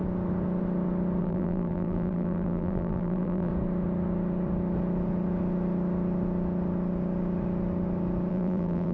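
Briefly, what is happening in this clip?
Car engine running at a steady speed under way.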